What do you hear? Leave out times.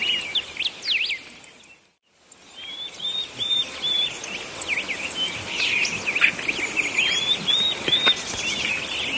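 Recorded birdsong ambience: small birds chirping and trilling over a steady outdoor hiss.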